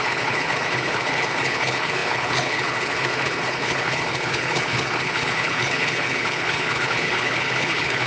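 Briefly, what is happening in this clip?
Easymaxx compact electric sewing machine running steadily, stitching through thick denim. A couple of small clicks come first.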